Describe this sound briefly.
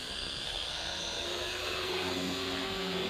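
Walkera V450D03 electric RC helicopter spooling up.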